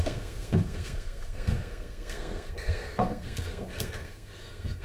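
A series of light knocks and clatters of a glass jar and other kitchen objects being handled and set down on a worktop. The loudest knocks come just under a second in and again a little past three seconds.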